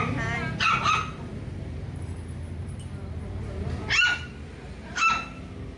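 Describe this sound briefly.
A small dog yipping and barking in short, high-pitched calls.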